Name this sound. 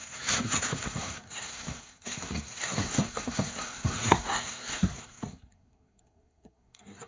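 plastic wrapping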